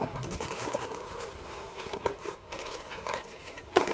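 Hands rummaging in a cardboard box, shifting its flaps and the packed items inside: scattered rustles and light knocks, with a sharper knock near the end.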